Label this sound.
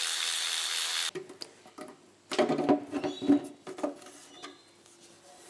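air ratchet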